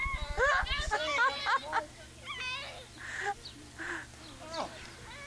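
Young children shrieking and laughing in rough play, high squealing voices loudest in the first two seconds, then quieter scattered calls and giggles. A low hum stops about a second in.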